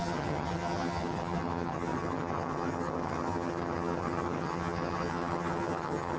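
Jet airliner engines: a steady, even rush. About two seconds in it changes from a low rumble, from a taxiing airliner, to a higher rush, from an airliner on final approach.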